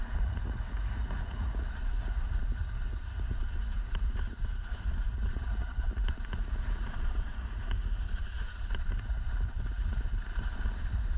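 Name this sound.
wind noise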